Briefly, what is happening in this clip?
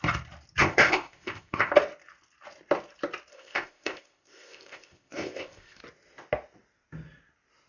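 A metal utensil mixing and mashing guacamole in a bowl: quick, irregular clinks and scrapes against the bowl, with a couple of short pauses.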